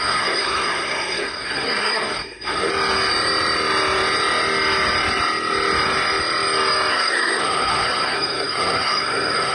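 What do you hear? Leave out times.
Gem shaping machine running, its diamond wheel wet-grinding a crystal heart blank under water coolant.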